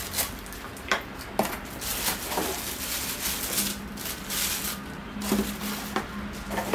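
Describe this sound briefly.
Handling noises from unboxing a cordless stick vacuum: cardboard packaging and plastic wrapping rustling, with many short knocks and clicks as plastic vacuum parts are set down on a tabletop. A faint steady hum runs underneath.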